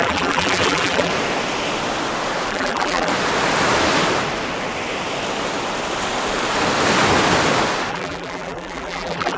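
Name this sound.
lake waves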